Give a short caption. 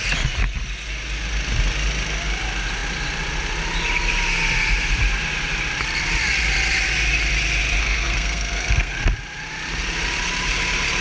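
Racing go-kart engine heard from on board at full race pace, its pitch repeatedly rising and falling as the kart accelerates and slows through the corners.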